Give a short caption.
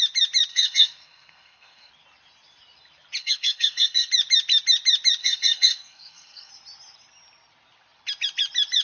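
Woodpecker calling.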